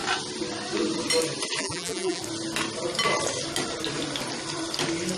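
Whole baby potatoes deep-frying in hot oil in a small kadhai, the oil sizzling and bubbling steadily. A few short clicks come from a slotted metal spoon against the pan as the potatoes are stirred.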